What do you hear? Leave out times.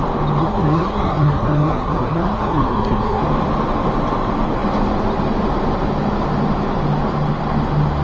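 Vehicle cruising at highway speed, heard from inside the cab: a steady engine drone with constant tyre and road noise.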